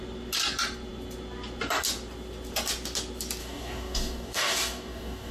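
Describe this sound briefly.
Irregular clinks and knocks of kitchen dishes and utensils being handled.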